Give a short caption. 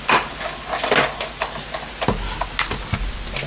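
Irregular clicks and light taps of clear plastic die-cutting plates and dies being handled and set down on a table.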